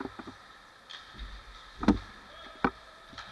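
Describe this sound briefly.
Ice hockey play in a rink: a string of sharp knocks and thuds from puck and sticks hitting the boards and ice.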